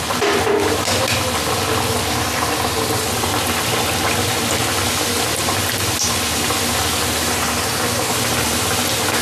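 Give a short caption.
Urad dal kachori deep-frying in hot oil in a steel kadhai: a steady bubbling sizzle.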